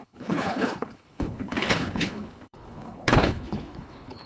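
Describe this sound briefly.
A rapid string of knocks, thuds and rustles.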